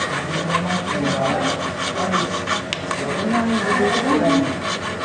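Needle file rasping back and forth on a small metal jewellery piece held against a wooden bench pin, in quick, regular strokes. One sharp tick about three seconds in.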